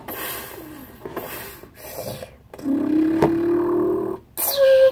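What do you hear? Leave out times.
Soft rubbing and scraping as a plastic Godzilla figure is handled and set down on a table.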